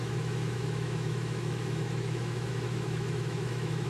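Duo-Therm Cool Cat rooftop RV air conditioner just starting up: a loud, steady machine hum with an even rush of air.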